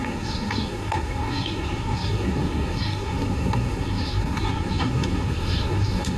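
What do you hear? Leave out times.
A few sharp little clicks and a brief scrape of tiny screws being handled in a small plastic dish, with faint birds chirping in the background.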